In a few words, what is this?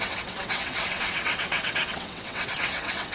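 tortillon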